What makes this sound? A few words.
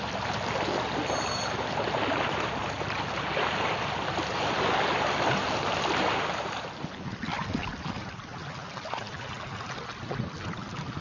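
waves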